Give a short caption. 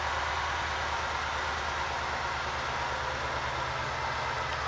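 2006 Yamaha Roadliner's 1854 cc air-cooled V-twin idling steadily, with an even, unchanging beat.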